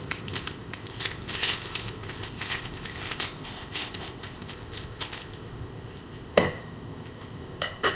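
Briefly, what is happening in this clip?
Water heating in an electric cooking pot with a glass lid, crackling and ticking in swelling waves as it nears the boil, over a faint steady hum.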